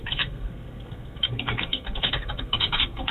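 Computer keyboard keys clicking as a password is typed: a short burst of keystrokes, a pause of about a second, then a longer run of keystrokes.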